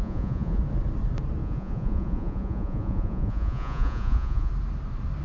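Car driving, heard from inside the cabin: a steady low road and engine rumble, with a hiss that swells from about three and a half seconds in.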